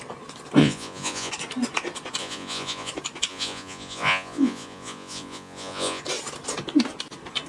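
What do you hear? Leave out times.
Close-up eating sounds of two people: chewing and lip-smacking on roast chicken and noodles.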